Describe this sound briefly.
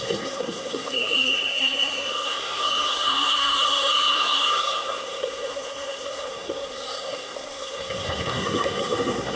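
Scuba breathing heard underwater.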